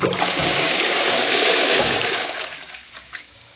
Sound effects > Objects / House appliances
Flushing the toilet water Recorded at my home with Tascam Portacapture X6 and Leaf Audio Contact Microphone positioned on the toilet.